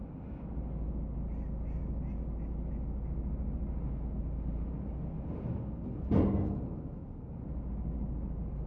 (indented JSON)
{
  "title": "Dresden Fährstelle Kleinzschachwitz, Dresden, Deutschland - Car and passenger ferry Pillnitz",
  "date": "2013-08-07 16:02:00",
  "description": "Car and passenger ferry Pillnitz\nwith Olympus L11 recorded",
  "latitude": "51.01",
  "longitude": "13.86",
  "altitude": "109",
  "timezone": "Europe/Berlin"
}